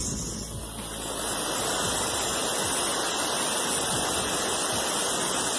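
Abrasive chop saw's cut-off wheel grinding through galvanized steel pipe: a loud, steady grinding hiss. It dips briefly about half a second in, then holds steady.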